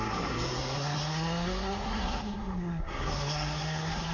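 Turbocharged 1.6-litre Mazda Miata four-cylinder pulling hard at full throttle, heard from inside the open cabin. The revs climb steadily in first gear, drop at the shift to second about two and a half seconds in, then climb again.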